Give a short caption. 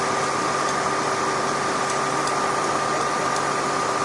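Steady drone of idling machinery, with a constant high whine over an even hiss; it does not change at all.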